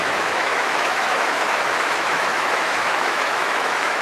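A large audience applauding steadily: dense, even clapping from a full hall.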